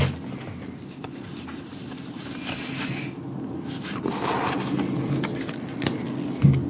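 Pokémon trading cards and a foil booster-pack wrapper being handled: quiet rustling and crinkling, with a soft knock at the start and another near the end.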